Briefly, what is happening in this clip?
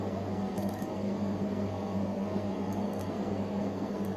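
Steady mechanical hum of a room appliance.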